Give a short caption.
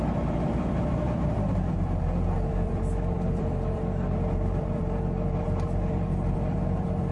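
Volvo B9TL double-decker bus under way, heard inside the upper deck: the engine runs with the loud whine of its cooling fan, a steady high note like a vacuum cleaner.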